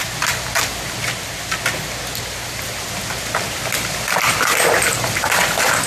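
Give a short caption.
Scattered light clicks and scuffs of dogs' paws and claws moving about a concrete pool deck.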